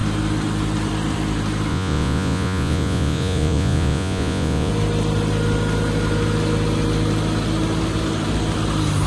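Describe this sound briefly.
Forklift engine running steadily at low speed as it carries a heavy load.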